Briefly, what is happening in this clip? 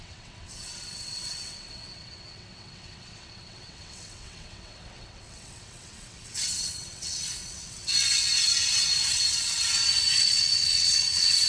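Empty covered hopper cars of a grain freight train rolling past, with a steady low rumble of wheels on rail.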